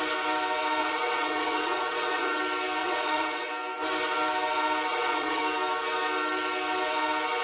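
Hockey goal horn sounding in long, steady blasts, with a brief break about three and a half seconds in.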